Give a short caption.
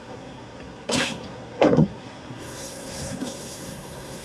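Water running from a tap in short spells over a wet cutting board, with three sharp knocks on the board as fish fillets and a knife are handled.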